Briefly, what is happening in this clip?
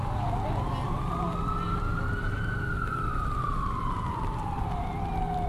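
Emergency vehicle siren in its wail mode.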